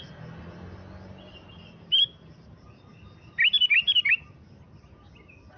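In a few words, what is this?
bulbul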